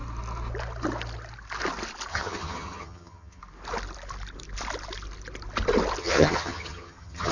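Shallow stream water splashing and sloshing in irregular bursts as a hooked bass is played and drawn in on a spinning rod, growing louder near the end as the fish comes close.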